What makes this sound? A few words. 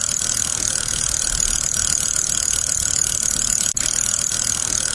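fidget spinner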